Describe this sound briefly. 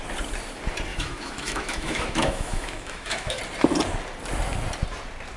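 Irregular light clicks and knocks of tools and cutting wire being handled while setting up to cut out a bonded van window.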